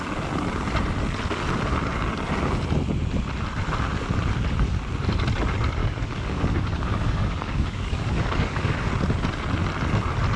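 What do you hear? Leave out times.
Wind rushing over the camera microphone on a moving mountain bike, over a steady low rumble of tyres rolling on a dirt trail.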